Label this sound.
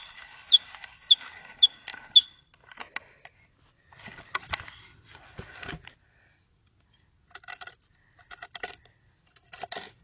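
hand drill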